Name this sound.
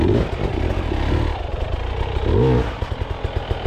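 dirt bike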